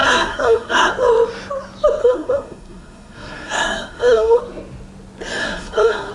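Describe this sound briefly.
A person's voice making short, high, breathy non-speech sounds with sliding pitch, about six bursts with pauses between.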